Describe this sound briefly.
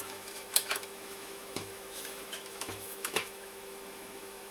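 Scattered light clicks and knocks of a graphics card and its PCIe power cables being handled on a workbench, about half a dozen, over a steady faint hum.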